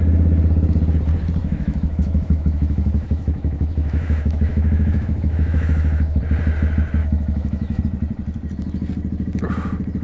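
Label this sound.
motorcycle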